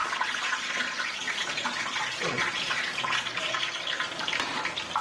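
Freshly pressed besan sev deep-frying in a large aluminium kadai of medium-hot oil: a steady, dense sizzle as the dough strands foam in the oil.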